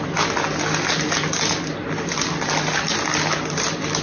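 Irregular faint crackles and crunches as a packet of crushed, seasoned dry ramen noodles is handled and the crunchy noodles are eaten.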